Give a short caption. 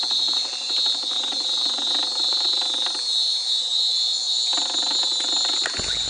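Night-time rainforest insect chorus.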